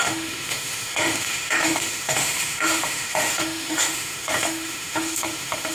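A spoon stirring brinjal, onion and tomato in a stainless steel pan of hot oil, with scraping strokes against the pan about twice a second over a steady sizzle, as chilli powder is fried in with the vegetables.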